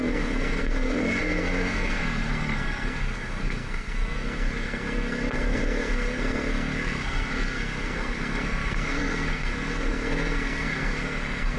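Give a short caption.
Off-road dirt bike engine running under changing throttle, its pitch rising and falling as it is ridden over rough ground.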